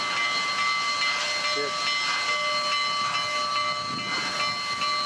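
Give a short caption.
Union Pacific 844 steam locomotive hissing steam with several steady high ringing tones.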